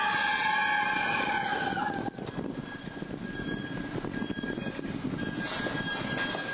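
Mine-train roller coaster running along its track. A shrill, held squeal stops about one and a half seconds in, leaving a steady rattling rumble of the cars on the rails.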